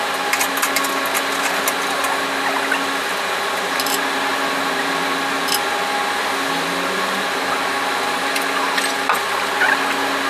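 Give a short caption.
A steady hum runs throughout, broken by a few sharp metallic clicks and taps from hand work at the engine's flexplate and bellhousing bolts.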